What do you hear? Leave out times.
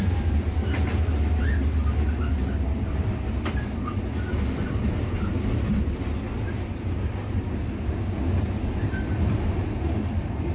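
Inside the cab of an EMD GL18B diesel locomotive under way: its eight-cylinder EMD 645 two-stroke diesel runs steadily with a heavy low rumble, over the clatter of wheels on the track. Brief high squeaks come here and there.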